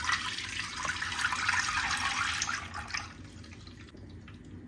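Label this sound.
pouring batter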